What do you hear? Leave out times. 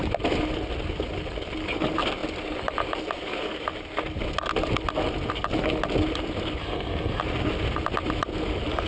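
Mountain bike riding down a dirt and rock singletrack: steady tyre noise on dirt and loose stones with frequent sharp rattles and knocks from the bike.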